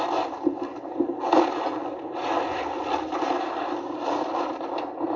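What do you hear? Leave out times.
Downhill race skis scraping over the snow in uneven surges, the course sound of a TV ski broadcast heard through the television's speakers.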